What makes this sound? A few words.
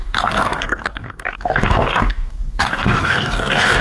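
water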